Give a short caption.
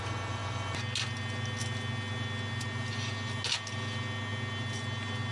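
Loud, steady engine drone heard inside a military transport's cabin.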